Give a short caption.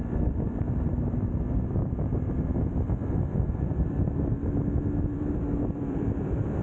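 Yamaha YZF-R3's parallel-twin engine running while riding, with heavy wind rush on the camera's microphone; the engine note holds steady, drifting gently up and down in pitch.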